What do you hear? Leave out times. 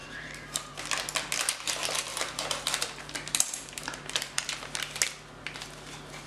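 Irregular taps, clinks and rustling of food preparation at a glass bowl, as a foil sachet of whipped-cream powder is handled and emptied into milk.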